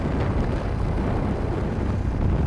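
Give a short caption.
Wind buffeting the microphone over the rumble of a vehicle travelling along a road.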